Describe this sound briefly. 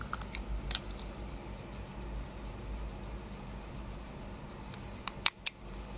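Clear plastic parts of a Bomberman spinning-top toy handled in the fingers: scattered small clicks and taps of plastic.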